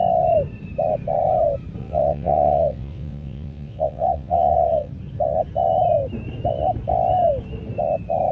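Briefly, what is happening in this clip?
Spotted dove cooing loudly.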